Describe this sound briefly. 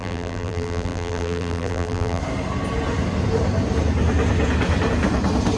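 Double-stack intermodal freight cars rolling past, steel wheels rumbling and clicking over the rail joints.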